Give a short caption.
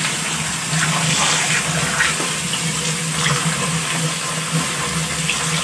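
Water gushing from a hose onto a rubber clog and tiled floor, rinsing the slipper clean.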